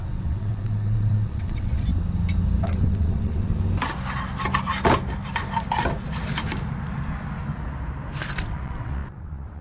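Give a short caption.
Burritos frying in an oiled pan on a propane camp stove, with scrapes and taps of a spatula against the pan in bunches, over a steady low rumble.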